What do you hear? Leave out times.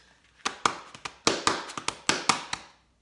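Rhythmic hand slaps and taps, a flat object struck against the palm, beating out a church praise-break tambourine pattern ("pop pop, down up" with doubles) without a tambourine.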